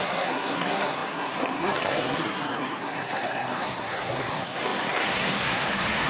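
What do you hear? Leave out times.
Several monster truck engines running on the arena floor, a dense continuous mechanical noise.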